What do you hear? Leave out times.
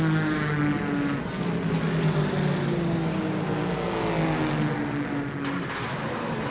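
Race cars passing at speed one after another, each engine note falling in pitch as it goes by.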